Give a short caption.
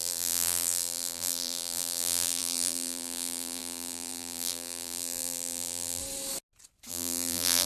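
Lotus portable power sprayer's motor and pump running steadily with a constant whine, its water jet hissing onto a car's bodywork and wheel.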